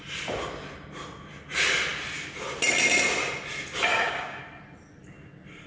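A man breathing hard under load, about four forceful, noisy exhalations in a row, while holding two 28 kg kettlebells in the rack during a long-cycle set; the third breath is the loudest.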